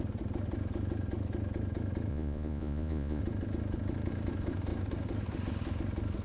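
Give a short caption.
Motorcycle engine running steadily.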